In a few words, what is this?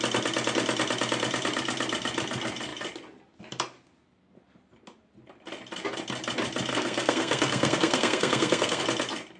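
sewing machine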